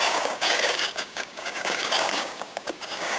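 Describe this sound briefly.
A SOG Tac Auto knife blade slitting the packing tape on a cardboard shipping box, in a run of irregular scraping and ripping strokes.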